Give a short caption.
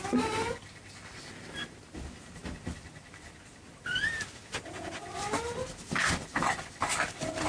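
Maine Coon kittens about three weeks old mewing: several short mews scattered through, some gliding up and down in pitch. A few sharp knocks come in between.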